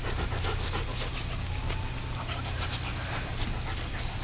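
A collie panting, faint.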